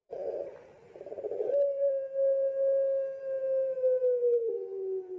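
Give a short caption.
Caged ringneck (Barbary) dove cooing: one long drawn-out coo, the 'suara panjang' style, that holds a steady note, slowly sinks in pitch.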